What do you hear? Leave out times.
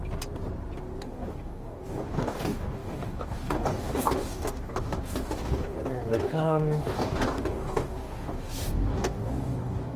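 A heavy goods vehicle's diesel engine running at low speed, heard from inside the cab as the lorry manoeuvres slowly, with a few scattered clicks and knocks.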